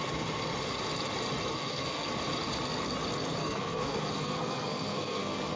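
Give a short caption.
Miele W1 WMF121WCS front-loading washing machine in its first rinse, the drum turning a wet blanket through the rinse water: a steady motor tone over the swish of water in the drum.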